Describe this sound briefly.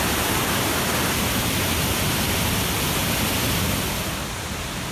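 Steady rush of water pouring down the tall, partly frozen Kaaterskill Falls.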